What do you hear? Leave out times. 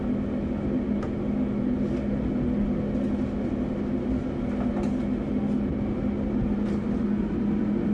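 A steady low mechanical hum of running kitchen equipment, with a few scattered faint taps of a knife on the cutting board as the brisket is sliced.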